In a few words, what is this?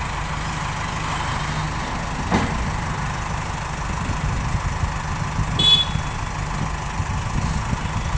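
backhoe engine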